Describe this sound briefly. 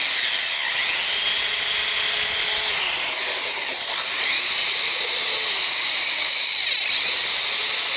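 Hand-held electric drill running in reverse, its bit boring into a broken bolt in a washing-machine gearbox shaft to make a pilot hole for a bolt extractor.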